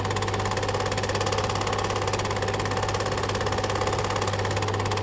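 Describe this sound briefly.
Film projector running steadily, a continuous mechanical run with a strong low hum.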